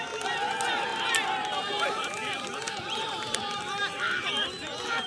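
Several men's voices shouting and calling over one another on a soccer pitch, an excited babble with no single clear speaker.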